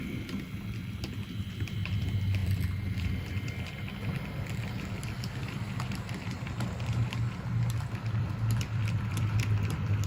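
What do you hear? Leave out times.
Sound decoder of an N-scale Piko class 221 model diesel locomotive playing its diesel engine sound through the model's small speaker, with a stream of light clicks from the model running on its track.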